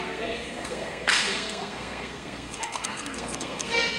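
A single sharp crack, like a slap or clap, about a second in, dying away over half a second in the echo of a large hall. Faint distant voices and a few light high ticks follow.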